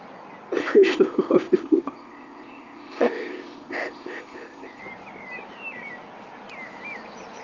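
A person crying, with a run of short, catching sobs about half a second in and a couple more a little later. Faint bird chirps in the second half.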